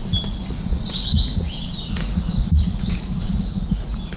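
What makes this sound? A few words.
birds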